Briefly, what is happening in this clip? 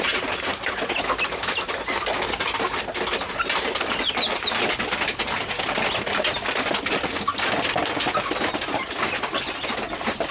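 A flock of young chickens peeping and chirping continuously, with many short clicks and taps among the calls and some wing flapping.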